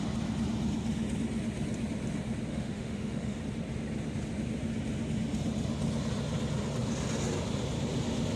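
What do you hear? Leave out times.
Diesel locomotive engine idling close by.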